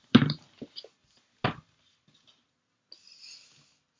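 A few knocks and thumps on a wooden floor, the loudest about a third of a second in and another sharp one about one and a half seconds in, as a child shifts about and handles bottles. A brief soft rustle follows later.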